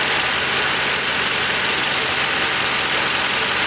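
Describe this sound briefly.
Toyota HiAce's 2.7-litre petrol four-cylinder engine idling steadily, heard close up with the engine cover open.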